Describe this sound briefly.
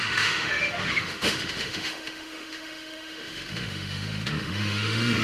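Rally car engine on a gravel special stage, revving hard with its pitch climbing and dropping repeatedly through gear changes and lifts as the car approaches.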